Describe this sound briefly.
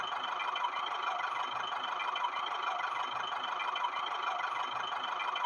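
Small electric motor of a homemade toy tractor running steadily with a whine as the tractor drives along.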